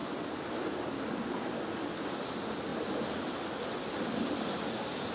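Steady rain falling, an even hiss without a break, with a few short high chirps now and then.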